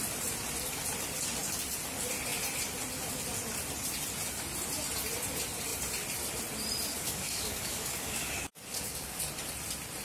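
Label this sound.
rain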